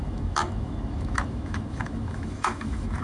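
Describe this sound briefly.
Hard plastic thermostat cover on a Ruud electric water heater being unclipped and pulled off by hand: scattered sharp plastic clicks and knocks.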